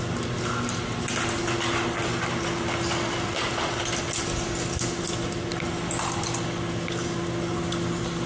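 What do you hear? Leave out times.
Large K'NEX ball machine at work: plastic balls clicking and clattering irregularly along the plastic tracks and lifts, over a steady low hum.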